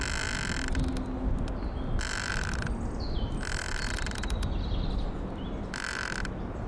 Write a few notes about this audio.
a snapped branch jammed between two trees, creaking as the trees swing in strong wind. Morasko Meteorite Nature Reserve project